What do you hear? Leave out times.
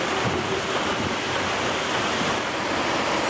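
Sawmill band saw headrig cutting a large log on its carriage: steady loud machine noise.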